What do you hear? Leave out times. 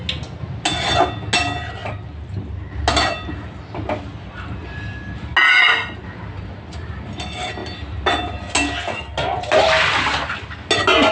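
A spatula scraping and knocking against a metal kadai while fenugreek greens are stirred in it: irregular clinks and scrapes.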